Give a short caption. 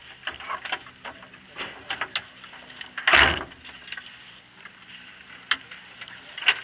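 Knocks, clicks and clatter inside a caged race car's cabin as the driver fits his helmet and fastens the side window net.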